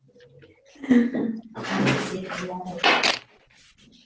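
Indistinct, untranscribed voices, with a short sharp clatter or knock about three seconds in that is the loudest sound.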